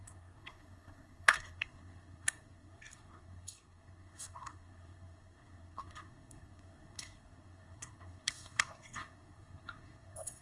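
Irregular plastic clicks and taps from a disc being handled on the spindle of an open portable DVD player, the loudest about one and a half seconds in, over a faint steady low hum.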